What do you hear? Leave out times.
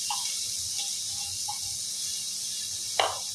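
Chopped vegetables, carrot among them, frying in hot oil in a pan, a steady sizzle of the poha tempering.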